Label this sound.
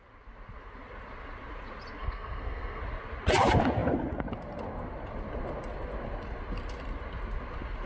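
bang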